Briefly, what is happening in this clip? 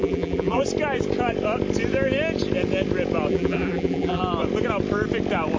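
Large chainsaw boring a plunge cut into a fir trunk to set the hinge wood.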